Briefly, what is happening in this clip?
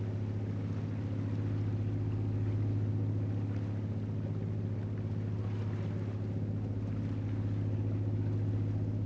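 The Garinko-go icebreaker's engines droning steadily under way.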